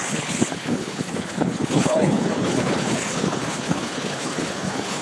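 Small surf breaking and washing up over shallow water at the shoreline, with wind buffeting the microphone in irregular gusts.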